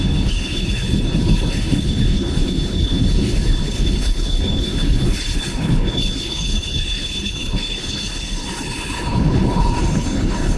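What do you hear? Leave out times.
Coal train's freight cars rolling past, a steady low rumble of wheels on rail with several high squealing tones from the wheels that come and go.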